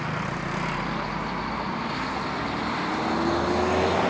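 Street traffic: a motor vehicle's engine rising slowly in pitch and growing louder as it speeds up and passes, over a steady traffic hum.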